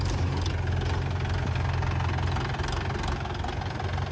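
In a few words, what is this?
diesel engine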